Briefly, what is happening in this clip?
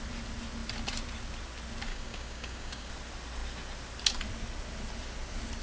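Sparse faint clicks of a computer keyboard over a low steady hum.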